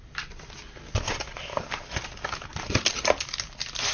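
Foil trading-card pack crinkling as it is handled, among scattered light taps and rustles of cards on a table. The crinkling swells sharply at the very end as the pack is gripped to be torn open.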